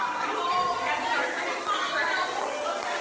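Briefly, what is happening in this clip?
Indistinct chatter of children's voices, high-pitched and rising and falling, with no clear words.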